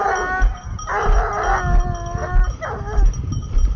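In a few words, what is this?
hunting dogs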